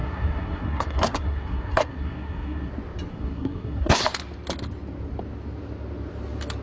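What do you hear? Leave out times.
Pneumatic framing nailer firing nails into lumber.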